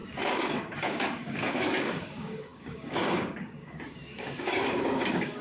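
Tata Hitachi excavator's steel bucket scraping and clanking against rock and stones while digging, in three rough bursts.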